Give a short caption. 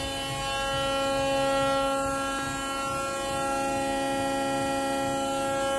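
Gildemeister GD 130 CNC lathe running under power: a steady motor whine made of several held tones, shifting slightly in pitch a few times.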